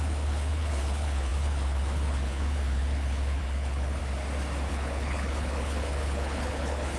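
Diesel engine of a heavy tandem-axle tanker truck running as the truck drives past and pulls away, with a deep steady low rumble and road noise from passing traffic.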